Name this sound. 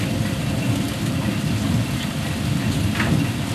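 thunderstorm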